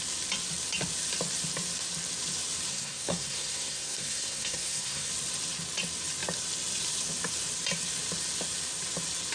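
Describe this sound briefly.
Diced onion and ginger sizzling in a little hot oil in a stainless steel stockpot.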